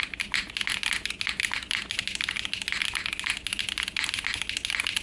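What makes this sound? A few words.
mechanical keyboard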